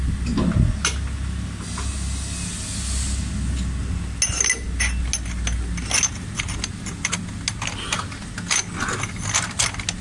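Machined aluminum parts clinking and clattering against each other as they are handled, a run of sharp irregular clicks starting about four and a half seconds in. A brief hiss comes a little earlier.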